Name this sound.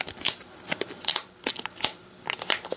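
pack wrapper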